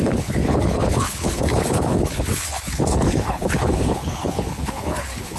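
Indistinct talking: voices whose words are not clear, over a steady low rumble of wind on the microphone.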